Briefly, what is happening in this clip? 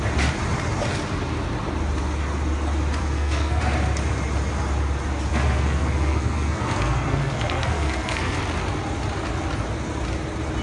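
Forklift engine running under load, revving up several times as it lifts and moves a heavy crate of glass sheets.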